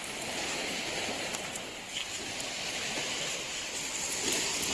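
Sea surf washing on the shore: a steady rushing noise.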